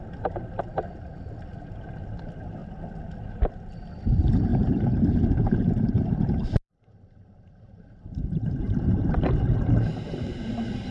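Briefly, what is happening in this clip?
Underwater sound through a camera housing: a steady low rumble with scattered sharp clicks.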